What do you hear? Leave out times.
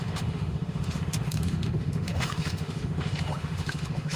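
Small outrigger boat's engine running at idle, a steady fast low putter, with water trickling and lapping and a few light scrapes and clicks as a nylon hand line is hauled in over the side.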